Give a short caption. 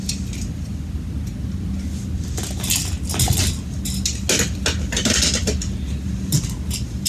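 Hot Wheels die-cast toy cars clicking and rattling against each other and a plastic toy parking garage as they are handled and set into its levels, in irregular scattered clicks.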